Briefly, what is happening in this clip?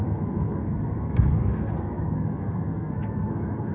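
Jet airliner cabin noise while taxiing: the jet engines run at low taxi thrust with a steady rumble and hum.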